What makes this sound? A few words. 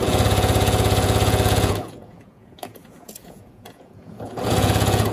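sewing machine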